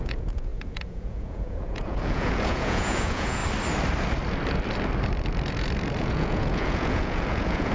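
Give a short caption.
Loud wind rush and buffeting on a model aircraft's onboard camera microphone in low, fast flight.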